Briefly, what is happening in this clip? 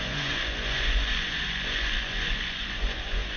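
Motocross bike engine revving hard as it is ridden over a dirt track.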